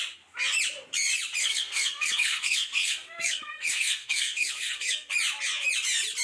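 Caged aviary birds, budgerigars among them, chattering and squawking together in a dense, continuous chorus of quick high chirps.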